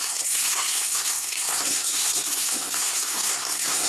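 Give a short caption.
Cluster beans and potato pieces sizzling in hot oil in a kadai, while a steel ladle stirs them and clinks and scrapes against the pan many times.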